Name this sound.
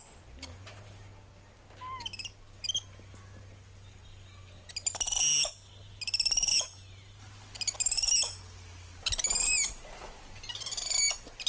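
animal call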